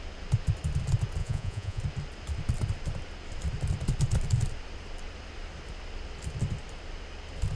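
Typing on a computer keyboard: a quick, irregular run of keystrokes, with a brief lull a little past halfway.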